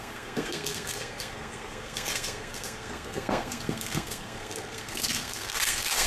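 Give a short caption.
Handling of a rigid cardboard trading-card box, with light scrapes and taps as the lid and foam insert are handled.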